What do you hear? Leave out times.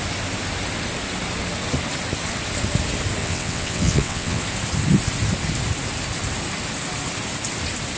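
Heavy rain pouring onto a flooded street and yard, a steady hiss, with a few brief low rumbles.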